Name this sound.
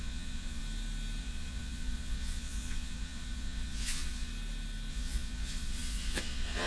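mains hum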